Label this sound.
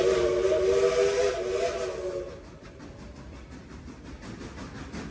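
steam whistle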